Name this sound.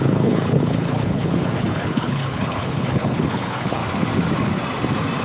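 vehicle engine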